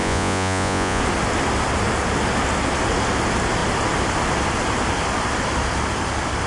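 Ocean surf breaking and washing ashore, a steady wash of noise with a low rumble underneath.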